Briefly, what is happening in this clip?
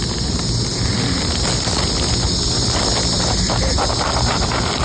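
Outdoor pond-side ambience: a steady, high insect drone throughout.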